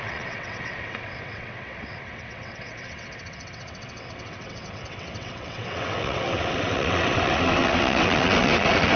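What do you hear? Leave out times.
Tokaido Shinkansen high-speed trains passing on a viaduct.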